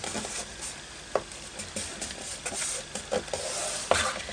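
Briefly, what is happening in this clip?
Fingers pressing and smoothing glued paper strips onto a kraft-board tag: faint rustling and soft taps.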